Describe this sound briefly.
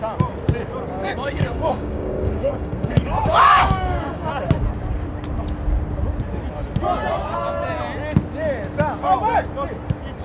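A football being kicked back and forth on a grass pitch, heard as a run of short, sharp thuds, with players calling out among them.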